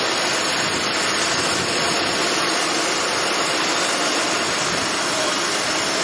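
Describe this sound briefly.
Fendt tractor's engine running under load as it pulls a mounted reversible plough, a steady even noise.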